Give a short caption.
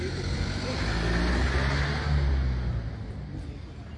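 A motor vehicle driving past close by.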